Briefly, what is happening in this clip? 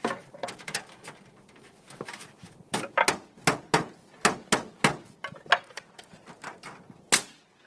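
Pneumatic nail gun firing shot after shot in irregular clusters, fastening aluminum metal shingle panels to the roof deck, with metallic clatter of the panels between shots.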